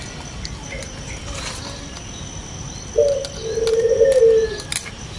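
A dove cooing: a short coo, then a longer drawn-out one a little over two and a half seconds in. A couple of sharp clicks near the end.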